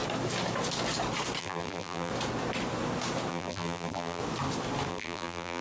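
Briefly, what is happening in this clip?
A cat's paws and claws pattering and clicking on a hardwood floor as it chases a laser dot.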